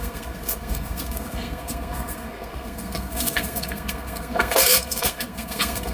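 Folded paper of an origami dragon rustling and crinkling as it is handled and pressed on a table, with a short burst of loud paper crackles about four and a half seconds in.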